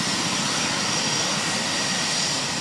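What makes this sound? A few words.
jet engine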